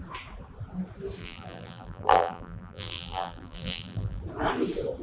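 Rustling and light clatter of art supplies being handled and moved about on a table: a string of short scrapes and rustles of paper and packaging, with the loudest knock a little over two seconds in.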